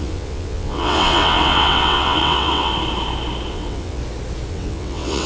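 A person's slow, soft breath, about three seconds long, starting about half a second in, with another beginning near the end; a faint steady low hum underneath.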